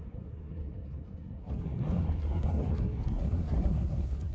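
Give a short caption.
Road noise inside a moving car: a steady low rumble of engine and tyres that swells and eases.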